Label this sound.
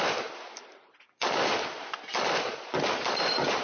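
pistol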